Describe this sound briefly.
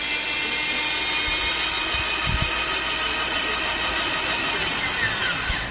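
High-pitched whine of the small electric motor and gears in a 1:14 scale RC Mercedes model, its pitch sinking slowly.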